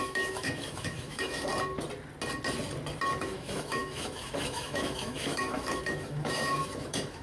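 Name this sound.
pot and spoon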